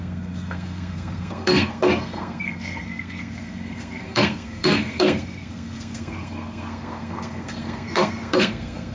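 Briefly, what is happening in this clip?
Claw hammer striking a wood chisel into a timber rudder blank, cutting a notch.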